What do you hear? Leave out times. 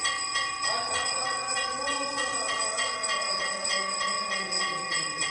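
Temple bells rung rapidly and without pause through an aarti. Voices sing long, slow notes of the hymn underneath.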